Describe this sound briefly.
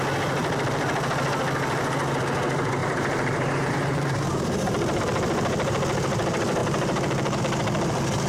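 Small helicopter flying low overhead, its rotor and engine running in a loud, steady drone with a constant low hum.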